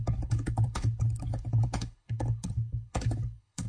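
Typing on a computer keyboard: a quick run of key clicks with two short pauses in the second half.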